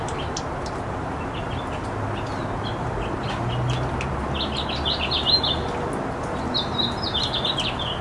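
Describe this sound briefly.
Steady rain falling with fine drip ticks.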